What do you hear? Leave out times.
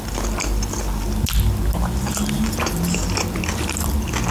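Chewing a mouthful of sushi roll: soft, wet mouth sounds with crunching and scattered small clicks.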